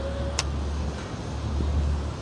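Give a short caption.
Rear hub motor of a sixthreezero e-bike whining as the throttle is tapped.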